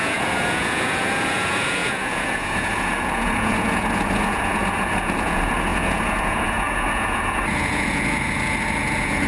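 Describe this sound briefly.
Sand drag Jeep's racing engine running loud and steady, picked up by an onboard camera.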